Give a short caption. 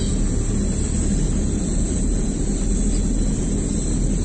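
Steady outdoor ambience: a constant high-pitched insect drone over a low rumble.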